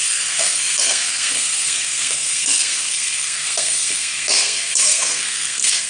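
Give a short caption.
Sliced onions, tomatoes and green chillies sizzling in oil in a kadai as a metal spatula stirs them, with irregular knocks and scrapes of the spatula against the pan.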